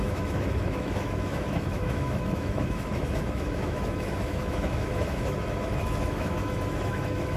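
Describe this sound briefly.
Vintage 1934 electric rack tram climbing the hill, heard from on board: a steady rolling rumble with a constant whine of several steady tones.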